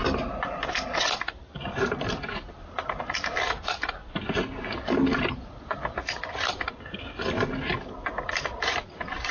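Shotgun shells and a shotgun's action being handled between shots: an irregular run of small metallic clicks and clacks.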